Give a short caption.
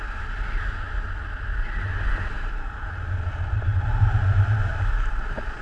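Wind rushing over an action camera's microphone as a snowboard carves through deep powder, a steady rumble and hiss of sliding snow that surges louder several times.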